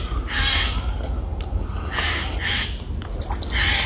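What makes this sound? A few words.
bird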